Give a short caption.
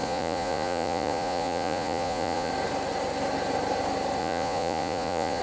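Milling machine with a right-angle head running a boring head that cuts into the side of a model locomotive's boiler shell.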